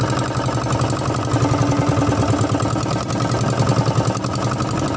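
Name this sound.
boat engine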